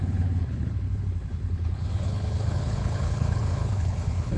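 Side-by-side utility vehicle's engine running steadily at low speed while driving along a dirt trail, with a louder noisy rush near the end.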